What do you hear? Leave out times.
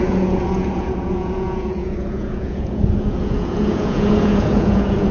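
A car driving on the road: a steady engine hum and road noise.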